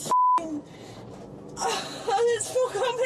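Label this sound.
woman's voice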